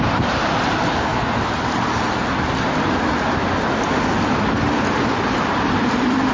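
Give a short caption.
Street traffic noise, steady.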